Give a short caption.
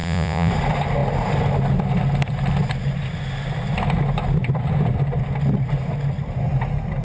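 A 2011 Subaru WRX's turbocharged flat-four engine running steadily and loudly as the car drives a dirt and gravel rally course, with road noise from the loose surface under the tyres.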